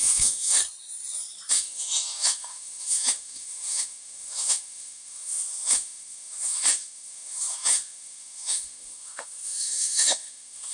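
Sickles cutting through dry, ripe rice stalks during hand harvesting: a short crunching rip about once a second, with a longer rustle of dry straw being gathered near the end.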